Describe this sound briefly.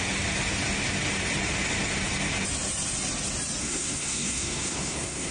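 Lockheed C-130J Super Hercules' four Rolls-Royce AE 2100 turboprop engines running on the ground, a steady propeller drone with a high whine. The sound changes abruptly a few times as the shots switch between outside the aircraft and inside the cockpit.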